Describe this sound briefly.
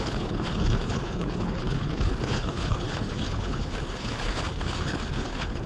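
Heavy rain hitting the windshield of a car driving fast on a soaked road, heard from inside the car.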